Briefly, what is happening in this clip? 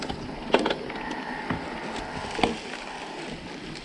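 Electric mountain bike ridden along a dirt trail.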